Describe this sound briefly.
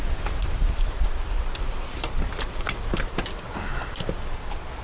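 Strong wind buffeting the microphone, a loud steady low rumble, with a few scattered sharp clicks and taps.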